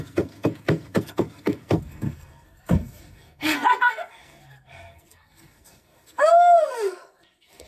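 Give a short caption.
Two long wooden pestles pounding okangaya, the grain added to oshikundu, in a hole in the ground. Two single thuds come first.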